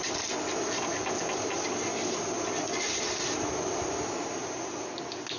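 Light rubbing and scraping in a metal cake pan lined with oiled butter paper, a few short scrapes over a steady background hum, fading toward the end.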